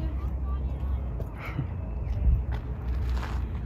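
Uneven low rumble of wind on a phone microphone in the open, with a few faint short sounds over it.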